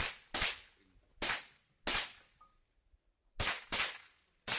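A .22 LR rifle firing eight sharp shots in quick succession, some in close pairs and some spaced about half a second apart, each crack trailing off briefly.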